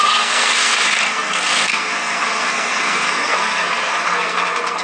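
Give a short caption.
A turning gouge cutting the inside of a spinning yellow birch bowl on a wood lathe, a continuous scraping hiss of shavings over the lathe's hum.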